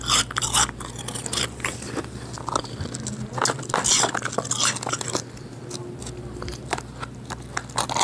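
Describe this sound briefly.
Biting and chewing of soft chunks of pressed blended ice: irregular clusters of crunches, with short pauses between bites.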